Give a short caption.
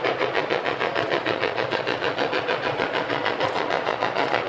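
Norfolk & Western 611, a 4-8-4 steam locomotive, working up a grade toward the listener, its rapid exhaust beats and running noise growing steadily louder.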